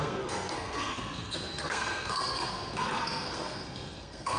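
Pickleball paddles hitting plastic pickleballs during rallies in a large gym: a run of sharp, hollow pocks about every half second, each with a brief ringing tone.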